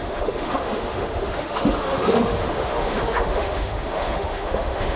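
Small sea waves washing and splashing among concrete tetrapod blocks, a steady wash, with wind on the microphone.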